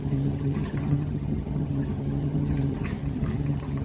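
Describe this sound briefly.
A wet coconut-jelly gel sheet mask being handled over its plastic pouch: small sticky squelches and crinkly clicks.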